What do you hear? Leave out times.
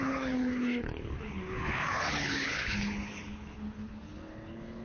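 Sports and track cars accelerating hard past one after another, engines revving up and dropping in pitch at each upshift, each pass-by swelling with a rush of noise.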